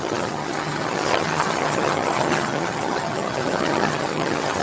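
Ocean surf washing and rushing, a steady noise without any tone, that cuts off suddenly near the end.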